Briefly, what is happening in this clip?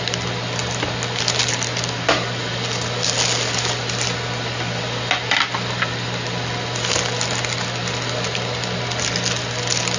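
Clear cellophane cookie bags crinkling and rustling in the hands as wrapped chocolate cookies are picked up and set down, with several sharp crackles, over a steady low hum.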